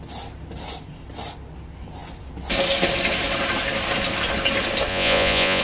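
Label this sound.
frying oil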